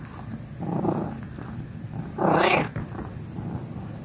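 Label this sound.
cat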